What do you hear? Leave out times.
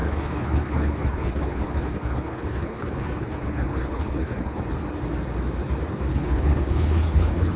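Night insects chirping: high chirps repeating evenly without a break, over a faint low rumble and hum.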